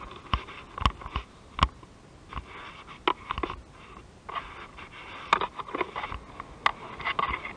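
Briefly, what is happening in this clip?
Rustling and knocking of paragliding gear against the camera, over a steady rush of wind, while the wing is launched and the pilot takes off.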